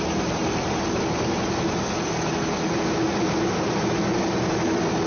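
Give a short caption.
Sawmill saw running steadily through a teak log: a loud, even mechanical noise with a constant hum.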